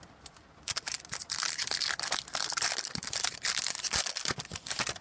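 A trading-card pack wrapper being torn open and crinkled by hand, a dense crackling that starts about a second in and runs for about four seconds.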